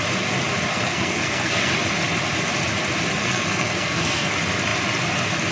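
Steady low rushing noise of a stovetop burner heating a wok of chicken simmering in spiced sauce.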